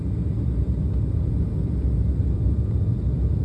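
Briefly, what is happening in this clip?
Airliner cabin noise on the approach to landing: a steady low rumble of the engines and rushing air.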